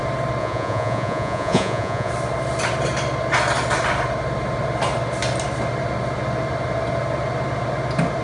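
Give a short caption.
Steady low hum with a faint thin high tone, a bench's room background, broken by a few light clicks and one sharper knock well into the stretch.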